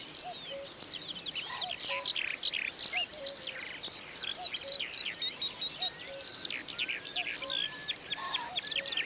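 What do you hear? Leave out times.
Several songbirds singing at once: dense, rapid high chirps and trills, with one bird repeating a short whistled note over and over.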